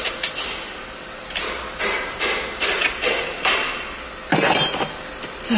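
Metal tools and parts clinking and knocking in a repair shop, a light irregular tapping of about a dozen small strikes, with one loud ringing metal clank about four and a half seconds in.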